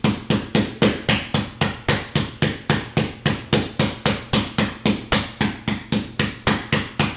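Wooden meat mallet pounding a prosciutto-topped pork chop inside a plastic bag on a granite countertop, in rapid, even blows of about four or five a second, pressing the prosciutto onto the meat.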